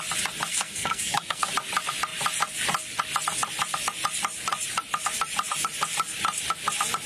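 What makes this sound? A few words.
drum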